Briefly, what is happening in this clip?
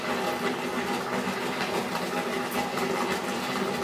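Melt drain cleaner reacting in a bathtub drain: a steady boiling, fizzing churn in the pipe that gives off corrosive fumes and fades slowly.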